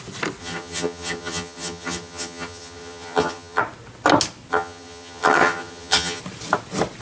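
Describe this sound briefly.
Hand screwdriver with a Torx T20 bit working the fasteners of a plastic fuse box cover: a run of small, irregular clicks and taps.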